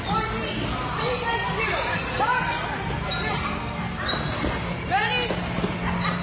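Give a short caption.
Indistinct shouting and chatter of children echoing in a large hall, with occasional sharp thumps of bouncing on trampolines, over a steady low hum.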